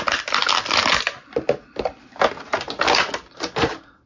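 Clear plastic blister bubble crackling and clicking as an action figure is worked out of it by hand: dense crackles for about the first second, then scattered sharp clicks.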